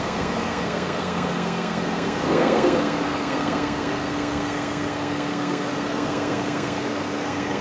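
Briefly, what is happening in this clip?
Single-phase electric 240-bar commercial pressure washer running, its jet spraying water against a car with a steady hiss over the hum of the motor-driven pump.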